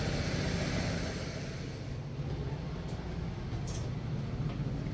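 The Korail Sea Train railcar standing at the platform with its engine running: a steady low hum under a hiss. The hiss drops away about two seconds in as the sound is heard from inside the car's doorway, and a few light clicks come near the end.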